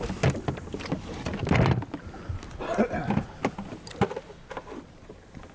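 Several knocks and clunks of gear being handled in a fishing boat, the loudest a heavy thump just under two seconds in.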